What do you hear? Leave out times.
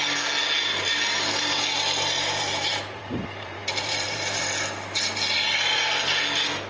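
Wood lathe running with a steady motor hum while a hand-held turning chisel cuts the spinning wood blank, a harsh scraping hiss that comes in several long passes. In between, only the lathe's hum is heard.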